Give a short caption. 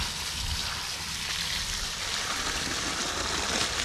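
Water from a borehole pump's outlet pipe pouring steadily into a drainage trench, a weak flow.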